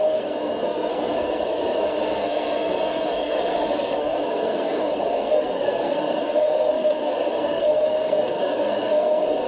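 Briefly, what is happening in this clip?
Scale-model RC Hitachi Zaxis hydraulic excavator working, its hydraulic pump giving a steady whine that wavers slightly in pitch, over a constant background noise. The bucket scrapes and shifts sand as it digs.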